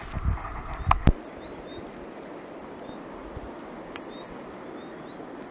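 Muffled water rumble and handling knocks from a camera at the water's surface, ending in a sharp knock about a second in. After that, small birds chirp again and again over a faint steady hiss.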